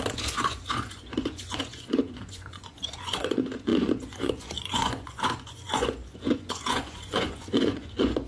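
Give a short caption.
Ice cubes being bitten and crunched between the teeth.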